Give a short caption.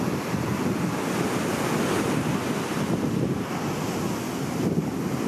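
Ocean surf breaking and washing over a rocky reef, a steady rushing, with wind buffeting the microphone.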